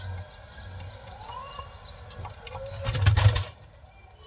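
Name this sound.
pigeon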